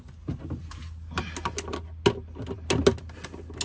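Irregular sharp metallic clicks and knocks of a 12 mm hex socket and its bar being fitted onto a steel oil-pan drain plug, about nine in all and loudest about two and three seconds in, over a steady low hum.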